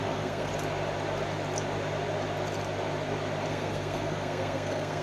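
Gas stove burner hissing steadily under Maggi noodles simmering in a coconut shell, with a low steady hum beneath it. A spoon stirs the noodles, with a few light knocks and a sharper click against the shell near the end.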